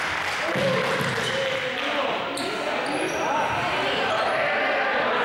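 Several young people's voices calling out and chattering over one another in a large sports hall, with thumps of a rubber ball being thrown, bounced and kicked.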